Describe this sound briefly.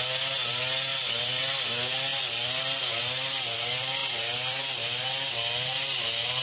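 A Stihl 070 two-stroke chainsaw running steadily under load as it cuts through palm wood.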